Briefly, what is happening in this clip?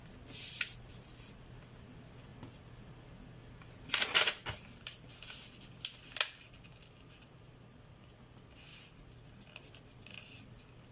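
Thin kami origami paper being folded along its diagonal and creased flat by hand: faint, scattered crisp rustles and swishes of paper.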